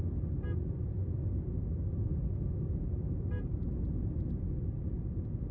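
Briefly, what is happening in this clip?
Steady low rumble of road and engine noise heard from inside a moving car, with vehicle horns sounding over it.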